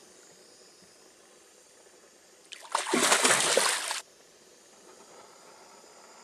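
A hooked pike thrashing at the water's surface beside a boat, one hard splash lasting about a second and a half, about three seconds in. Otherwise a faint steady background hiss.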